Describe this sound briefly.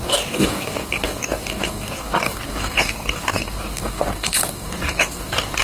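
A person biting and chewing a sushi roll.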